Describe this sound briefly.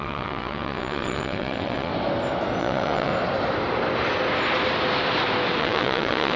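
Airbus A380 jet noise, a steady rushing rumble that slowly fades as the airliner rolls out down the runway after landing.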